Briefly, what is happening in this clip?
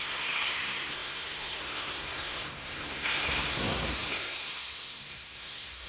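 A rail car in motion, heard from aboard: a steady low rumble with wheels clicking over rail joints.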